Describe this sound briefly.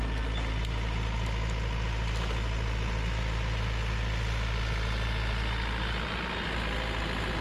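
Heavy machine's engine running steadily at a constant speed, with a strong low drone throughout.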